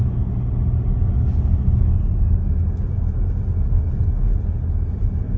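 Car driving along a road: a steady low rumble of road and engine noise.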